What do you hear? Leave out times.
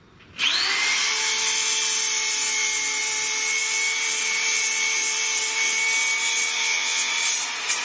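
Electric drill spinning a rotary abrasive pad against the edges of a metal plate, deburring its rough-cut, razor-sharp edges.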